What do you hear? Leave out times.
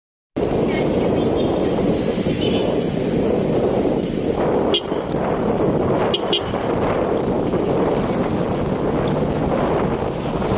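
Wind buffeting the microphone of a camera on a moving motorcycle, a loud steady rumble with the bike and street traffic underneath.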